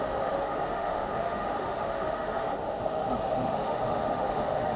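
A steady, loud mechanical roar with a faint hum in it.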